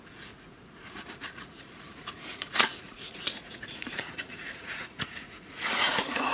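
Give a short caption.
Small cardboard box handled and opened by hand.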